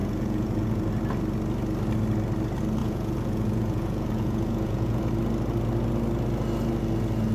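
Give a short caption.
Riding lawn mower running steadily while mowing grass, its engine a constant hum with the cutting deck driven by freshly fitted new belts.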